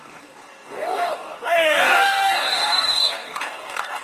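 Men shouting from the touchline at a football match: short calls about a second in, then one long, loud shout. A high, steady whistle blast sounds over the shout for about a second.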